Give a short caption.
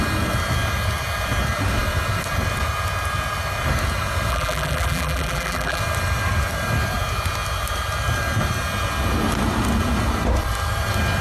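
Bison Airlighter 420's electric blower running steadily with a faint whine, blowing air into a burning wood fire, with a few sharp crackles from the wood.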